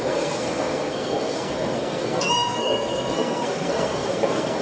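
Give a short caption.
Steady rushing background noise of an underground metro station.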